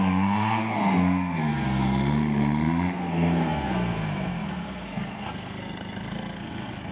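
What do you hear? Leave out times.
Off-road 4x4's engine revving up and down several times under throttle.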